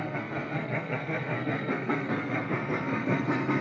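MTH G-scale Big Boy model steam locomotive's onboard sound system chuffing in a quick, even rhythm as it runs past.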